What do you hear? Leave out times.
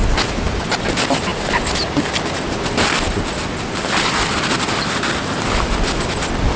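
Camping gear being packed: rustling and flapping of nylon tent and stuff-sack fabric, with scattered knocks and the crunch of dry leaf litter underfoot.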